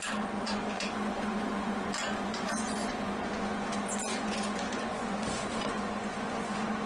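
Scattered light clicks and taps as a gloved hand handles the steel guard around a fresh tack weld, the sharpest just after the start, over a steady low hum.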